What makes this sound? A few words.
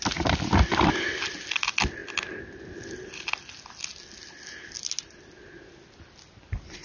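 glove handling rock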